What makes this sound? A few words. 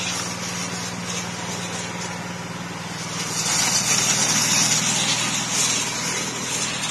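sprayer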